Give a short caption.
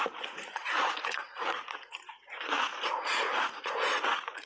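A mouthful of reshaped ice coated in matcha powder being crunched and chewed.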